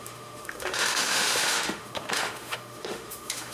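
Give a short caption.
Wooden spoon stirring and scraping a thick roux in a stainless steel pot as heavy cream goes in, with scattered clicks of the spoon against the pot.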